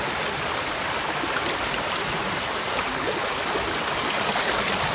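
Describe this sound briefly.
Stream water running steadily.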